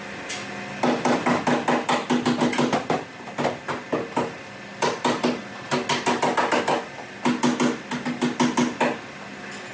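Runs of rapid light taps or clicks, about six to eight a second, in four bursts of one to two seconds each, over a faint steady hum.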